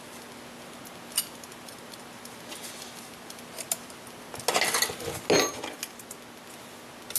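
Thin steel rails of an oil scraper ring clicking and clinking against an MGB piston as they are worked into the ring groove by hand: scattered light metallic clicks, a cluster about five seconds in and the sharpest click just after.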